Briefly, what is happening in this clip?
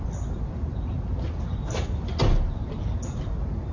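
Three sharp knocks of parts and tools being handled during work on a car's tail lights.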